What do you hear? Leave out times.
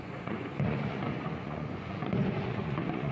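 Aerial fireworks display.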